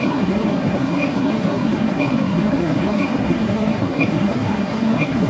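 Steady fan hum of a biosafety cabinet's blower running, with a short high beep repeating about once a second.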